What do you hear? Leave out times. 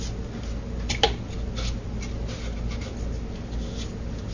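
A hand tool rubbing and scraping against plywood in short, irregular strokes, with a few sharper clicks of wooden parts being handled. A steady low hum runs underneath.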